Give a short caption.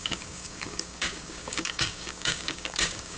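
Rubber brayer rolling acrylic paint out across a gel printing plate: a soft, irregular crackle of small clicks.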